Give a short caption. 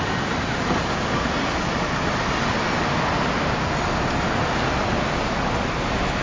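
Steady city street traffic noise from passing road vehicles such as buses and trucks.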